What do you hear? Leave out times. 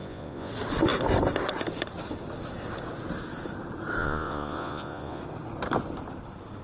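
Boat's outboard motor running steadily, with several sharp knocks and bumps.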